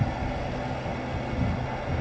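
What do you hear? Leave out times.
A steady engine-like machine drone with a constant low hum and a high whine, from the power unit that works the Tu-144's retractable canard foreplanes as they are extended.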